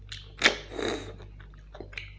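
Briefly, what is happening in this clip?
Close-miked eating of mutton curry with luchi.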